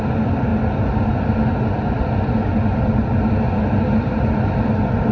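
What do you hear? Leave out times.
A tanker's engines and onboard machinery running alongside the wharf: a steady drone with one constant hum held through it.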